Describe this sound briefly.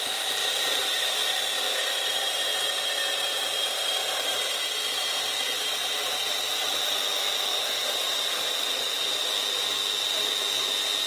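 Parkside portable metal band saw cutting through a fairly thick stainless steel tube held in its vise. It runs with a steady high whine over grinding noise.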